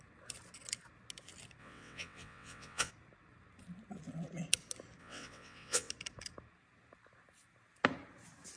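Small metal hand tool clicking and scraping against the cast-iron head of an air brake air compressor as the unloader parts are worked out. Scattered light clicks, with two sharper knocks about a third of the way in and near the end.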